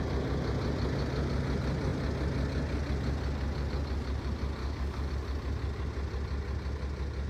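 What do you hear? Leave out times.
Caterpillar diesel engine of a Freightliner FL80 truck idling with a steady low throb.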